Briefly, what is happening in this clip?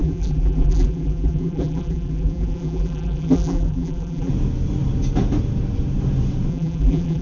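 Iga Railway electric train running along the track.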